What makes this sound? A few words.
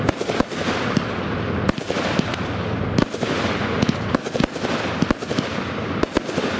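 firework cake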